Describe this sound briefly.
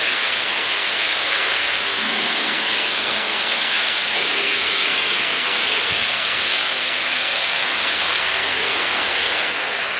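Water jetting from a 1½-inch float-valve inlet into a concrete water tank, a loud, steady hiss: the ball float hangs low, so the valve is open and the tank is filling.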